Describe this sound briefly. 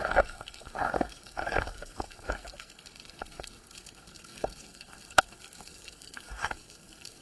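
Underwater sound heard through a speargun-mounted camera.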